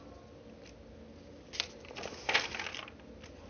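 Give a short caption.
Notebook paper rustling and crinkling in irregular bursts as the lined spiral-notebook pages are handled and turned. A faint steady hum runs underneath.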